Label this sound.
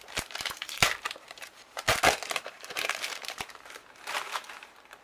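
foil wrapper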